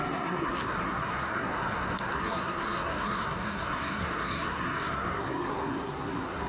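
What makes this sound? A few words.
birds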